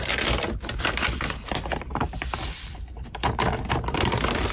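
Paper being handled: irregular rustling and light taps as a folded sheet of lined paper is lifted and opened.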